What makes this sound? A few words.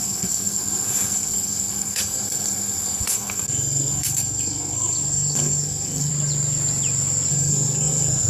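machete chopping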